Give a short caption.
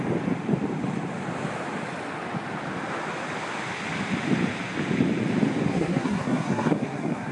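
Sea waves breaking and washing up against a concrete sea wall.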